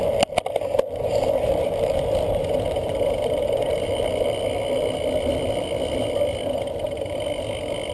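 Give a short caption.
Steady wind and riding noise picked up by a handlebar-mounted camera on a cyclocross bike moving over grass and dirt: the rush of air with tyre rumble and bike rattle beneath it, broken by a few brief dropouts.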